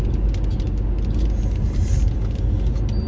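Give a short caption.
Car in motion heard from inside the cabin: a steady low rumble of engine and road noise, with faint irregular ticks over it.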